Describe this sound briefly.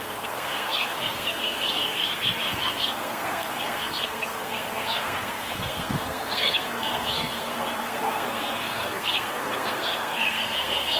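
Several birds chirping and trilling, many short calls overlapping, over a steady outdoor hiss.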